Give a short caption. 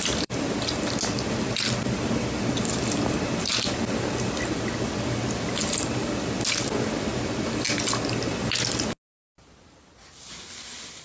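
Hands squishing and pressing slime, making crunchy crackles and sharp clicks. A bead-filled slime crackles first.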